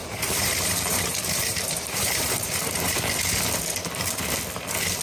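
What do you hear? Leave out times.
Shark upright vacuum running with its bare hose wand on carpet, sucking up a pile of glitter, sequins, confetti and small plastic and wooden pieces. A dense, continuous rattle and clatter of debris racing up the hose rides over the motor's steady suction noise.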